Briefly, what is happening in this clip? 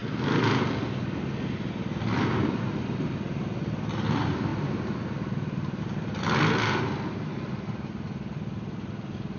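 V-twin drag-racing motorcycle engine in a D&G chassis: revs falling away after a burnout.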